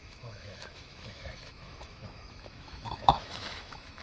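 Dry soybean stalks rustling as the downed deer is handled, under faint low voices. A single sharp knock a little after three seconds in is the loudest sound.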